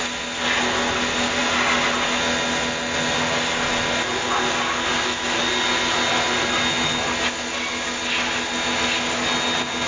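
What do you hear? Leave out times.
Portable electric pressure washer running steadily, its motor and pump holding a constant whine under the hiss of the water jet, as it blasts the rear brake drum and hub clean.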